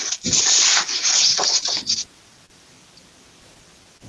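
Chinese calligraphy brush dragging across paper as strokes are written, a faint scratchy swish for about two seconds that then stops.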